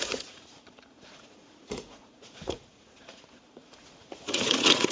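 Kitchen handling sounds: a short rustle, two light knocks about two and three seconds in, then steady crinkling of packaging from about four and a half seconds on as ingredients are taken out.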